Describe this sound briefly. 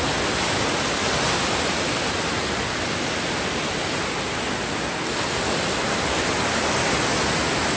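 Sea waves breaking on a beach.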